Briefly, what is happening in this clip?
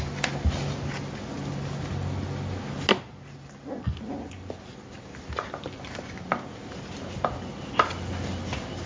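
Seven-week-old Coton de Tulear puppies moving about and playing, with scattered light taps and clicks over a low steady hum.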